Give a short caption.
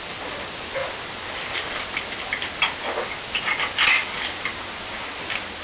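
Nylon straps and plastic buckles of a drop leg holster being fastened round the leg: a few faint clicks.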